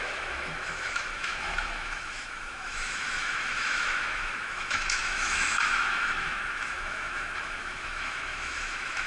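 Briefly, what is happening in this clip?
Ice hockey play heard from the bench: a steady hiss of skates and rink noise.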